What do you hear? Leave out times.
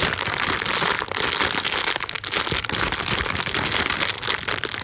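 Clear plastic bag crinkling and crackling as a foam hamburger squishy is squeezed and turned inside it.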